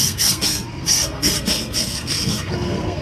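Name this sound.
spray can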